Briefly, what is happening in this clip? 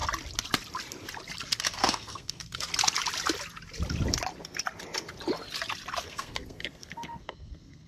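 Water splashing and sloshing as a hooked crappie is drawn to hand and grabbed at the surface, in irregular splashes with a few louder ones.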